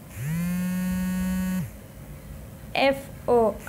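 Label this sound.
voice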